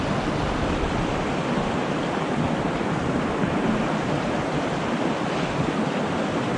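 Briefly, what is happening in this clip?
Mountain river water flowing over rocks into a pool: a steady rush of water.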